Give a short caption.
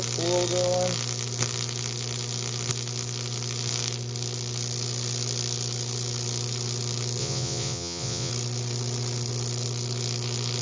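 AC TIG welding arc on aluminium, a steady electrical buzzing hum with an even hiss over it as the weld is laid.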